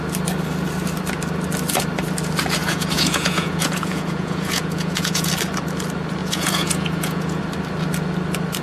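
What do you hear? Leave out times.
Scattered light clicks and taps of hobby tools handled on a cutting mat while a craft knife trims a tape hinge.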